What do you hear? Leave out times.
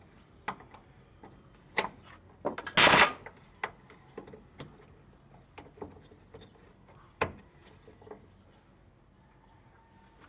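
Scattered clicks and knocks of hand tools and fittings at a fuel tank as the fuel pump is refitted.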